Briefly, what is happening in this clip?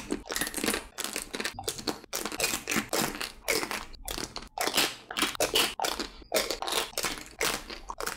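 Close-up biting and crunching into the hard chocolate shells of Magnum Double Raspberry ice cream bars.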